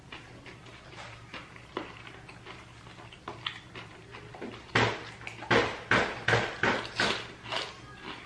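Crispy fried chicken crunching as it is bitten and chewed close to the microphone: about eight loud crunches in quick succession, starting a little past halfway. A low steady hum runs underneath.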